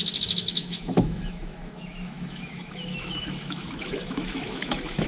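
Electric trolling motor on a small aluminium boat, running with a steady low hum as water washes and trickles past the hull. A quick run of rapid ticks comes at the very start, and a single knock about a second in.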